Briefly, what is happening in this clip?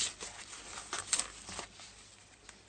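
Fabric cover of a Kevlar body-armour panel being cut with a knife and torn open by hand, in a run of irregular tearing and rustling strokes, with crinkling of the plastic-wrapped layers inside.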